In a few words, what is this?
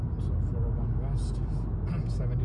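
car interior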